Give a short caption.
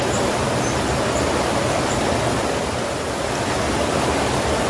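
Fast, muddy river rushing over rocks and rapids: a steady, even noise of water.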